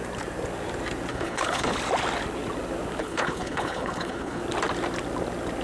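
Boat engine idling steadily, with a few short splashes of water.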